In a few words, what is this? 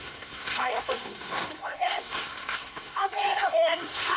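voice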